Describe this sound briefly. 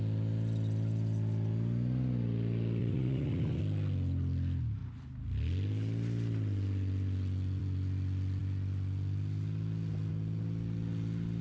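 Toyota Tacoma pickup's engine held at high revs as the truck drifts in the snow.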